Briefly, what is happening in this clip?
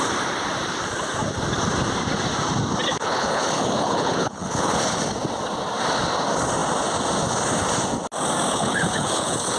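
Sea surf breaking and washing up a sandy beach: a steady rushing noise, broken off sharply a few times.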